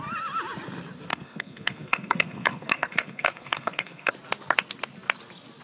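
A few spectators clapping by hand: sharp, uneven claps, about four or five a second, for some four seconds before they stop.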